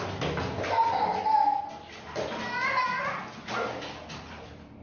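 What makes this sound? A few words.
splashing water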